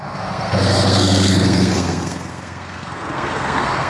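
Scania R620's 16-litre V8 with a straight-piped exhaust, driving past at speed with a deep, steady engine note. The note is loudest about a second in, eases, then swells again near the end.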